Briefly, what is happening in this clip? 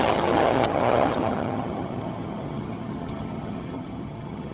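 A Taurus .38 Special revolver firing about a dozen single shots at an uneven, unhurried pace.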